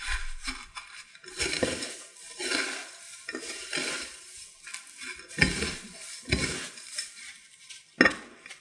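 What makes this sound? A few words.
breadcrumbs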